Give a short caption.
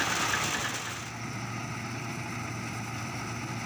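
Crown MCH PJ-2000 Star combine harvester running steadily while cutting and threshing corn stalks, heard close from the operator's seat.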